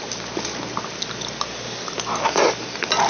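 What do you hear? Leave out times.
Chewing and biting okonomiyaki, a cabbage-and-pork pancake: an irregular run of small crunches and wet mouth clicks.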